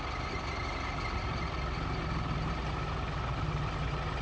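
Massey Ferguson 240 tractor's three-cylinder diesel engine idling steadily.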